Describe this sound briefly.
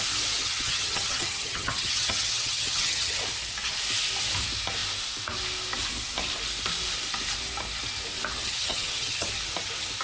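Shrimp sizzling as they fry in a little oil in a metal pot, with the scrape and stir of a spoon through them.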